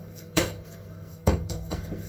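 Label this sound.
dough handling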